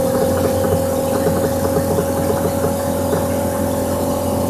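Room tone: a steady hum with a faint hiss, with no distinct event.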